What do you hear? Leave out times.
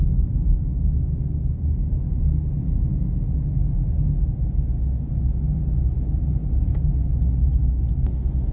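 Car driving, heard from inside the cabin.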